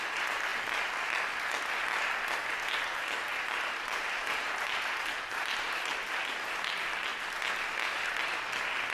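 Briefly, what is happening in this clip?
Audience applause.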